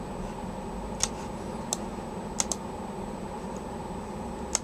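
A few sharp computer-keyboard key clicks, scattered singly and in quick pairs, over a steady room hum with a faint high whine.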